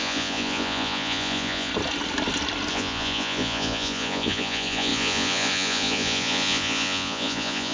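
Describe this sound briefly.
Water draining from a hose into a plastic bucket.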